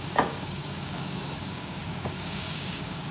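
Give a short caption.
Gourd vine shoots and garlic stir-frying in a hot pan: steady sizzling and hissing that surges several times as they are tossed, over a steady low hum.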